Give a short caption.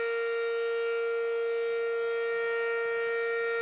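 ACA Banshee 115 single-tone civil defense siren sounding one loud, unbroken tone that holds a steady pitch, with a stack of strong overtones above it.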